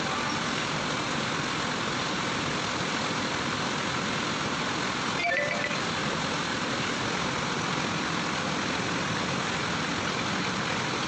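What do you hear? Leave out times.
Truck-mounted mobile crane's diesel engine running steadily while the crane holds and swings a heavy steel load.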